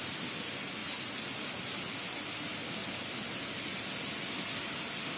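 Maxi roll shrink-wrap packaging line running: a steady, even hiss with a low rumble underneath, and a light knock about half a second in.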